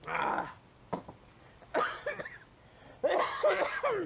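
A man coughs, then makes wordless vocal sounds that are loudest in the last second or so.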